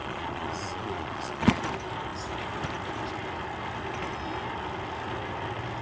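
Steady background noise with a low hum, like a running vehicle, and one sharp knock about one and a half seconds in.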